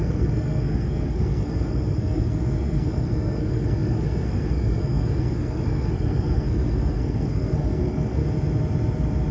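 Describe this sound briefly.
Jet airliner engines heard from inside the passenger cabin during the takeoff climb: a loud, steady low rumble with faint, steady whining tones above it.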